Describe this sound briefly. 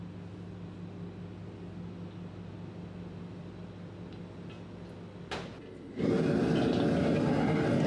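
Metal clinks and knocks of a ladle and carbon-steel wok on a gas range, over a steady kitchen hum.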